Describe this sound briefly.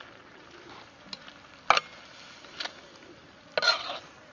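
Vegetables sizzling in a steel wok while a metal spatula stirs them, with repeated sharp clinks and scrapes of the spatula against the wok.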